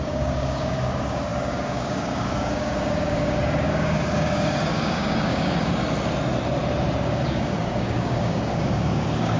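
Steady road-traffic noise: the engine and tyre hum of passing vehicles.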